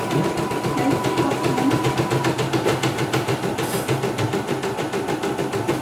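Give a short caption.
CNY E900 computerized embroidery machine stitching out a test design, its needle running in a rapid, even rhythm as the embroidery unit moves the hoop.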